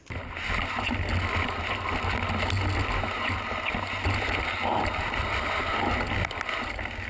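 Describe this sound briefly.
Mountain bike rattling over a rocky trail: dense tyre and frame noise with many small knocks and a low rumble.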